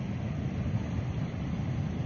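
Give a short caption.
Steady rush of fast-flowing river water below a dam, a low rumble under a hiss.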